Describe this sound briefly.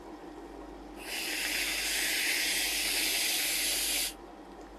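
Aerosol can of whipped cream spraying a swirl onto ice cream.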